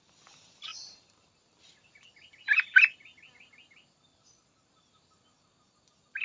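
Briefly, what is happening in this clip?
Yellow-vented bulbul (trucukan) singing in short bubbly phrases of quick loud notes.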